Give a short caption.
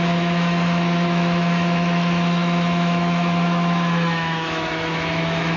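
Grizzly 12½-inch portable thickness planer switched on.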